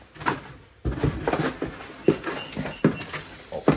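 Paper and packaging being handled: irregular rustling with sharp little clicks, sparse at first and busier from about a second in.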